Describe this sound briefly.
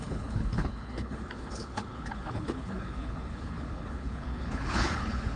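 Interior noise of a city bus driving.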